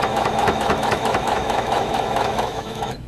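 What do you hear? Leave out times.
Singer sewing machine stitching a seam through pieced quilt-block fabric, running in three stretches with short stops between.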